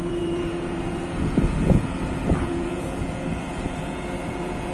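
JCB 540-170 telehandler's 110 hp JCB diesel engine running with a steady whine while its raised boom is worked. A few short thumps come around two seconds in.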